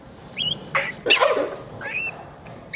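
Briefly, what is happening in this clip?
Three-week-old umbrella cockatoo chicks giving begging calls.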